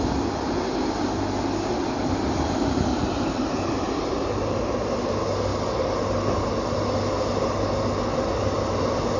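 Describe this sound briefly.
Large engine of construction machinery running steadily, a continuous drone with no breaks.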